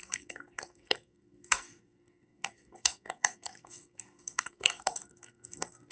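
A spoon stirring thick cherry pie filling and cornstarch in a glass measuring cup, making irregular wet squishing and scraping with quick clicks against the glass. The filling is being mixed until it thickens.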